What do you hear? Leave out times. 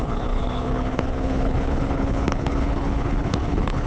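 Bajaj Dominar 400's 373 cc single-cylinder engine pulling at wide-open throttle in fourth gear.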